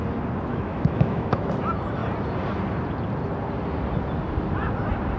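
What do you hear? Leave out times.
Footballs being kicked on a grass training pitch.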